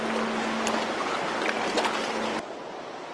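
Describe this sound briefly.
Sea surf washing against a rocky shore, a steady rushing noise.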